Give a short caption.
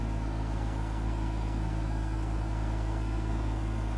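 Sonalika DI 47 RX tractor's diesel engine idling.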